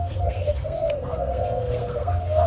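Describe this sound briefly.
Caged Malaysian-strain spotted doves cooing, a low steady coo that runs on without a break.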